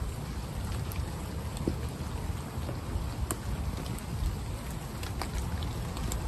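Light rain pattering on a tarp shelter, with scattered faint clicks over a low rumble.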